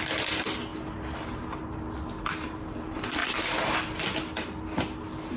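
Plastic inner bag of a cracker box crinkling in two bursts as it is handled and tucked back into the cardboard box, with a few short clicks between.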